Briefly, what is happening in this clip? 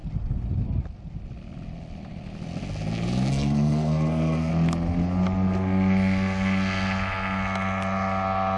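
Radio-controlled tow plane's engine opened up to full throttle for an aerotow takeoff with a model glider.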